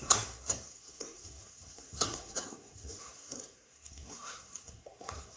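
Wire whisk stirring thick cake batter in a glass bowl: faint, irregular taps and clicks of the wires against the glass.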